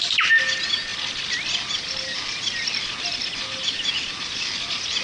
Ahja river crossing nature, Lääniste
nighting gale and other birds